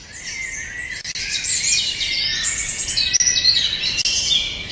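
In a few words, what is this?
bird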